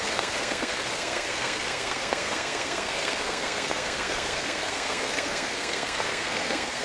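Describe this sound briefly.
Heavy rain falling steadily, an even wash of noise that never lets up.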